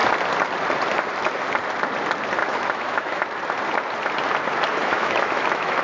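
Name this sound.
applause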